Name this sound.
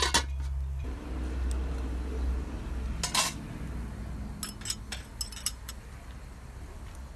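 pouring water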